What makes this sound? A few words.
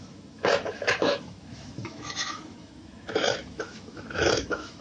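scissors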